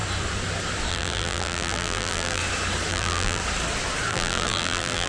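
Steady rushing hiss of flowing stream water, with a few faint bird chirps over it.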